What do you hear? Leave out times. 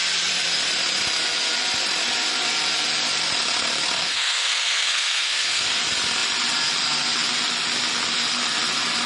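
Angle grinder running with an abrasive cutting disc, grinding through the aluminium casing of a motorcycle regulator-rectifier unit.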